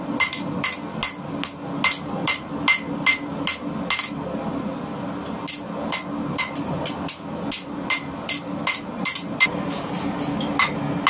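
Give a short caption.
Hand hammer forging a red-hot bar of car-spring steel on an anvil.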